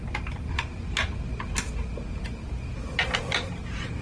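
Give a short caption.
Ratchet wrench clicking in short, irregular runs as the motor mount bolts are tightened down, over a steady low hum.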